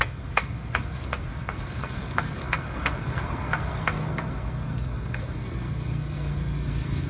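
Low, steady rumble of a motor vehicle engine, growing louder near the end. Over it, in the first half, a quick series of light clicks and taps.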